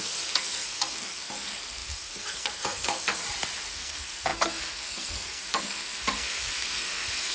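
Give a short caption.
Cubed marinated pork sizzling and frying on a hot flat-top griddle, with repeated scrapes and clicks of a metal spatula on the steel as the meat is turned and pushed across the cooktop.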